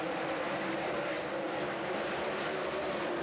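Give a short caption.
A field of dirt late model race cars running at racing speed around a dirt oval, their V8 engines loud and continuous, the pitch rising and falling as cars pass through the turns and down the straights.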